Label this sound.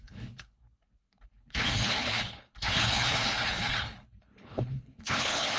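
hedge trimmer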